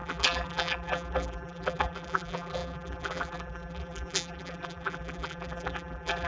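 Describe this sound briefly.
Ratchet wrench clicking in short irregular runs as the bolts holding the tractor's brush guard to the subframe are loosened.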